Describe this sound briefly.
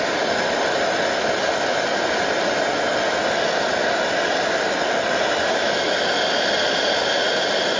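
MSR Dragonfly multi-fuel stove's pressurised burner running at full flame under a pot of water, a loud, steady rushing noise. It starts abruptly and holds unchanged throughout.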